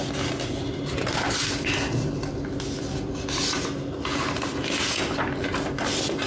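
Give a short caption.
Sheet of origami paper being folded by hand into accordion pleats: irregular rustles and crackles as the paper is turned and creased, a few louder than the rest. A faint steady low hum runs underneath.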